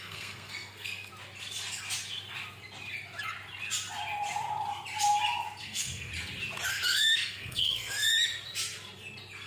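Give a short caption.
Several cockatiels calling: a busy run of short, high chirps and squawks, with a few longer, lower held notes.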